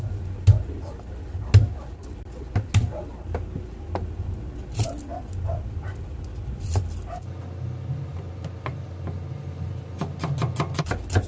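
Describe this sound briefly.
Kitchen knife chopping on a plastic cutting board: irregular knocks of the blade striking the board.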